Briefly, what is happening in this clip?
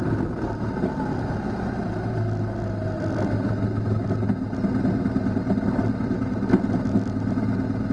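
A motorcycle engine running steadily from on board while riding a gravel dirt track, its pitch easing down and back up, with rattling from the rough surface.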